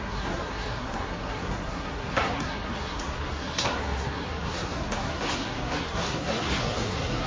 Auckland, New Zealand - Rail bridge, tin roof in rain
Under an open rail bridge there are tin roofs that protect cars from the trains above.
Sony PCM-D50, on board mics.